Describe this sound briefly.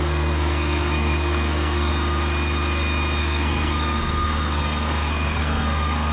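Wood-Mizer LT50 hydraulic sawmill running steadily, its band-saw head cutting along a stack of red pine boards to trim off the live edges.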